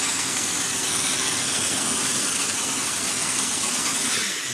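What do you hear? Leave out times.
International pulling tractor's turbocharged diesel engine at full throttle pulling the sled.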